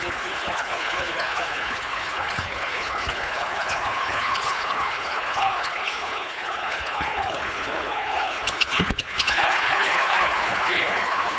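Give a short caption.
Live college basketball in an arena: a ball bouncing on the hardwood court under a constant murmur of crowd voices.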